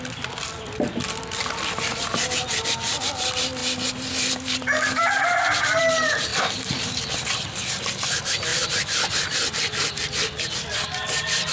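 Hands scrubbing coarse salt over whole raw fish in a plastic basin to strip off the slime: a quick, steady run of rasping strokes. A rooster crows about five seconds in, the loudest sound, and a fainter fowl call comes near the end.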